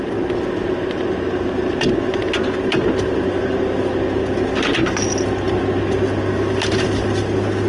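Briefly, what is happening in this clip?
Vehicle driving along an unpaved forest road: steady engine and tyre noise, with many small clicks and crackles of stones under the tyres.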